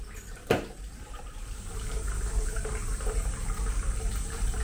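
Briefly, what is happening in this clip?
Hot spring water pouring from a pipe into a stone soaking tub: a steady splashing flow.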